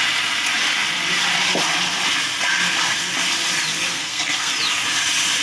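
Taro greens and fish heads sizzling in a metal karahi while a metal spatula stirs them, with a couple of sharp knocks and short scrapes of the spatula against the pan.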